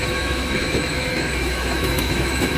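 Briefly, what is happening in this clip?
Laundry-soap production line machinery running.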